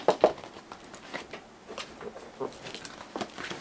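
Light handling of paper and card: a few quick taps and rustles as a die-cut card piece is handled and laid down on a cutting mat. The sharpest clicks come in the first half second, then only faint scattered ticks.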